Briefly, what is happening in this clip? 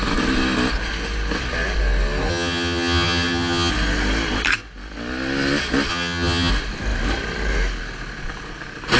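Dirt bike engine revving up and down as the bike is ridden over rough ground, with several sharp knocks as it jolts over bumps.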